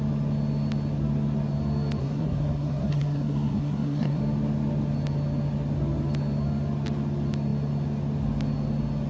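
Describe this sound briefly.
Cessna 152's four-cylinder Lycoming O-235 engine and propeller droning steadily in flight, heard from inside the cockpit.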